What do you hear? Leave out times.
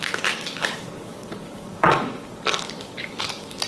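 Close-up biting, crunching and chewing of crispy deep-fried salted pork knuckle, in irregular short crackles.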